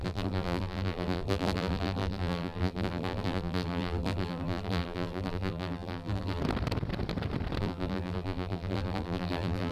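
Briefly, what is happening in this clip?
Motorcycle cruising steadily at about 87 km/h: a loud, unbroken rush of wind on the microphone mixed with engine and road noise.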